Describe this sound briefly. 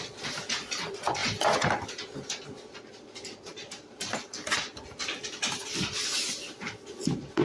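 A hardcover book being handled on a table: pages rustling and turning, with soft scrapes and taps.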